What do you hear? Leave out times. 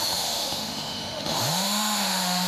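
Chainsaw cutting up fallen tree branches.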